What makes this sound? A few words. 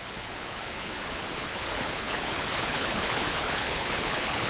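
noise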